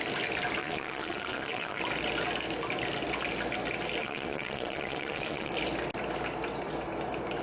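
Deep-frying oil sizzling and crackling steadily as battered chicken pieces are lifted out of it in a wire strainer.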